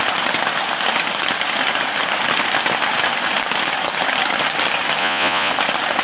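Rain pattering steadily on a tent's fabric, heard from inside the tent as a dense, even crackle of drops.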